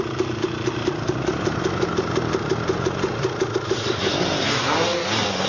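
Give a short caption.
Several enduro dirt bike engines revving at different pitches, the revs rising and falling unevenly as the bikes labour up a steep, muddy climb.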